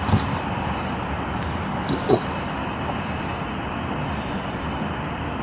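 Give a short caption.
Crickets trilling in a steady, unbroken high-pitched chorus, with a few brief taps and clicks.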